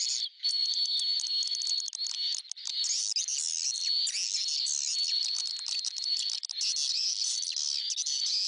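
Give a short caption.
Swiftlet lure recording: a loud, dense, continuous chorus of swiftlets' high twittering chirps, with a steady thin high tone underneath that drops out now and then. It is the kind of call played in swiftlet nest houses to draw the birds in to roost.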